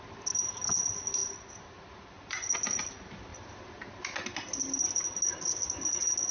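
A cat toy jingling in three bursts as a cat bats and bites at it, with a few light knocks in the middle.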